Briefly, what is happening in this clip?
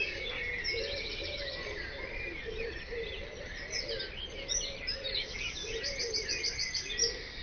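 Birdsong ambience: several birds giving short, rapid chirping trills again and again over a steady background hiss.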